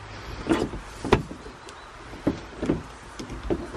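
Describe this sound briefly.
A series of irregular knocks and clunks, about a dozen in all.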